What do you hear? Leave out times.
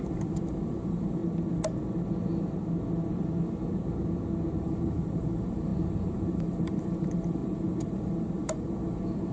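Steady low rumbling hum, with a few sharp clicks scattered through it.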